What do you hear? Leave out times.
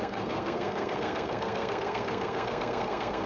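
Overlock machine (serger), its left needle removed for edge finishing, running steadily as it stitches and trims the edge of fine fabric backed with fusible interfacing.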